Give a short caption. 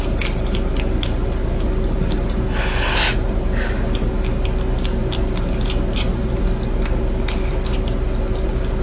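Siamese cat chewing and gnawing on a chopstick: irregular sharp clicks and crunches of teeth on the stick.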